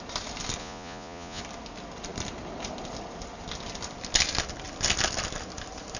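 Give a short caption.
Foil wrapper of a baseball card pack torn open and crinkled as the cards are pulled out: faint rustling.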